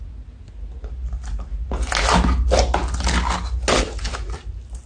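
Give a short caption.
Hands squeezing and pressing a large mass of slime mixed with clay, giving sticky squishing sounds in irregular bursts with short pauses between.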